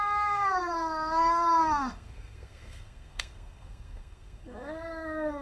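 Two domestic cats in a tense standoff, yowling: a long, wavering threat call that dies away about two seconds in, then, after a short pause broken by a single sharp click, another drawn-out yowl begins near the end.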